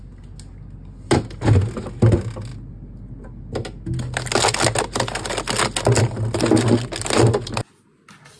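Plastic-wrapped frozen ice-cream bars and cones being rummaged through in a freezer drawer: crinkling wrappers and clattering packs in two bursts, the second longer, stopping abruptly near the end.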